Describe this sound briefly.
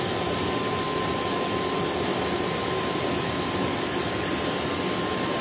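DIY gas turbine jet engine running with a high whine over a steady rushing exhaust.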